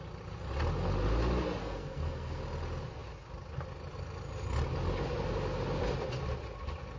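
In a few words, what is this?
backhoe loader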